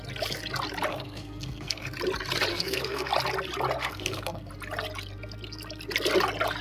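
Water splashing and sloshing as a batch of amla (Indian gooseberries) is washed by hand, rubbed in the water. It comes in several uneven surges, the loudest near the end.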